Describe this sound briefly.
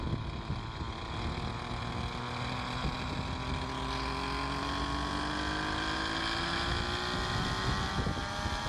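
Raptor 50 Titan RC helicopter's two-stroke nitro glow engine running at a steady low pitch.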